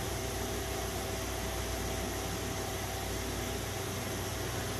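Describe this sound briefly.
Nakamura-Tome WT-300 CNC turn-mill center running, a steady machine hum and hiss with a few steady whining tones, as the upper turret's milling head is swung on its B axis.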